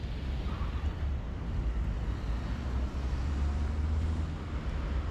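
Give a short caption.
City street traffic: cars driving past over a steady low rumble.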